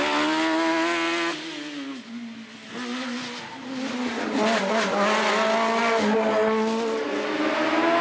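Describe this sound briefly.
A sports-prototype race car's engine being worked hard through a slalom, its pitch rising and falling again and again as it accelerates, lifts off and shifts between the cones.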